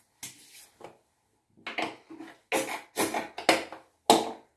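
Aerosol shaving cream can sputtering in a string of irregular hissing spurts as the foam is dispensed: the can is running low on cream. A few faint handling noises come before it.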